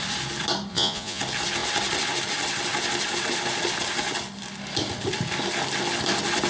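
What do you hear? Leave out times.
RazoRock 28 mm beehive shaving brush whisking shaving soap and water into lather in a glass bowl.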